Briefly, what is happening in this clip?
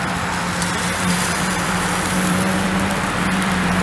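An engine running.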